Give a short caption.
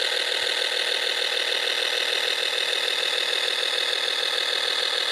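Simulated diesel engine sound from an RC model crane's sound unit, running steadily and rising in pitch a few times as it revs. Two sharp clicks come through.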